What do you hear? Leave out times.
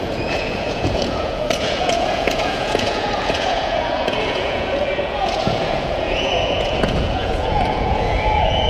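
Youth ice hockey play heard from a skating referee: sharp clacks and knocks of sticks, puck and boards scattered through, over a steady din of shouting voices and skates on ice.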